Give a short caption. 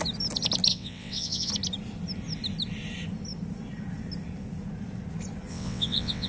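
Baby chicken chicks peeping: clusters of rapid, high-pitched chirps that come and go, with two quieter spells, over a steady low hum.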